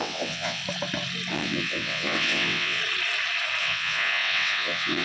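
Cut potatoes and green peas dropped into hot oil and onion-tomato masala in a pressure cooker. They set off a sudden burst of sizzling as they land, then a steady frying hiss.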